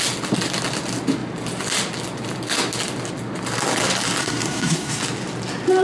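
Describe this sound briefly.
Foil gift wrap crinkling and tearing as a child rips it off a box, in sharp separate rustles.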